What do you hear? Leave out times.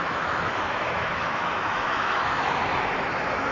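Airbus A380 jet engines on approach.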